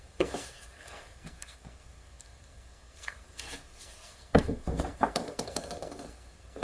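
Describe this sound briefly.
Metal spring clamps being opened and snapped onto the edge of glued plywood organ parts on a workbench, with scattered knocks and clicks as the clamps and wood are handled.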